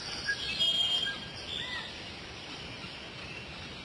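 Birds chirping and calling, short whistled notes loudest about a second in, over a steady outdoor hiss.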